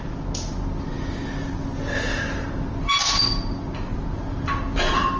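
Metal weight plates on a loaded barbell clanking as the bar is lifted and handled: one sharp ringing clank about two and a half seconds in and a smaller one near the end, over a low steady hum.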